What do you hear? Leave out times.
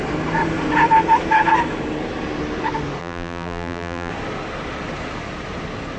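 Nissan Xterra's engine working up a sandstone slope.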